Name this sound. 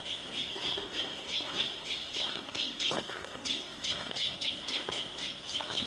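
chirping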